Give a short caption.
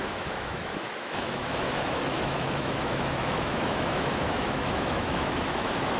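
Loud, steady rushing noise of wind and moving air aboard a car ferry.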